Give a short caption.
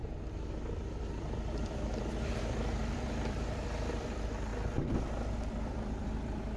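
Mercedes-Benz Actros 2542 truck's diesel engine idling steadily, heard first from inside the cab.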